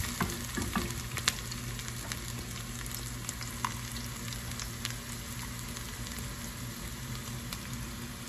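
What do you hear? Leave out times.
Chopped onions sizzling in oil in a small nonstick frying pan while they are browned, with a spatula scraping and stirring them.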